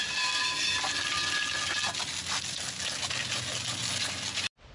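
Water hose spraying steady hiss onto a steel wheel rim, rinsing off CLR cleaner; the spray cuts off abruptly near the end.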